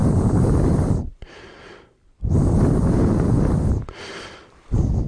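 A man's breath blowing across the microphone: two long exhales of windy rumble about a second apart, then a softer one and a short puff.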